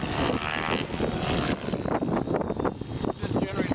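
Align T-Rex 700E electric RC helicopter flying: rotor and motor sound, with a high whine in the first second or so, heavily buffeted by wind on the microphone.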